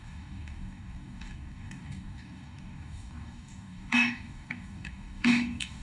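Two sharp knocks on a tabletop about a second and a half apart, each with a brief low ring, among faint small clicks from things being handled.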